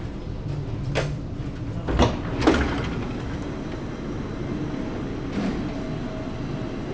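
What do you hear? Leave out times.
Helsinki metro train standing at an underground platform, its electrical equipment and ventilation giving a steady rumbling hum.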